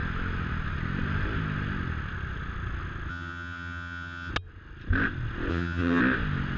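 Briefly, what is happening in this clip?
KTM 250F dirt bike's single-cylinder four-stroke engine revving up and down again and again as it is ridden hard over rough ground, heard from a camera mounted on the bike. Knocks and clatter from the bike hitting bumps cut in throughout.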